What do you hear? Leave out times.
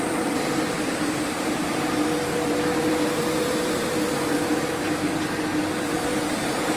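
TIG welding arc burning on a 2-inch pipe joint welded in the 6G position.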